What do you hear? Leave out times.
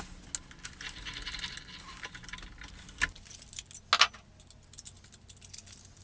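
Hand tools being handled on a wooden workbench.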